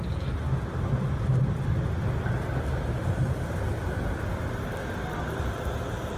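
Low-floor electric tram rolling in along street tracks towards a stop: a steady low rumble of wheels on rails, with a faint motor whine in the middle.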